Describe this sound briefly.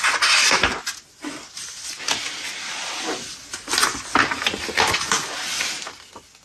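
Paper rustling as a book's pages are turned and handled: several soft swishes with a few sharp taps.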